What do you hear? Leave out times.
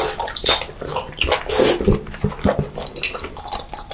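Close-miked chewing of boiled octopus: sticky, wet mouth sounds and many sharp little clicks, with a few louder bites and smacks along the way.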